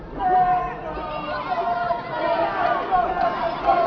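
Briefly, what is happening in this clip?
Wrestling crowd voices shouting and calling out.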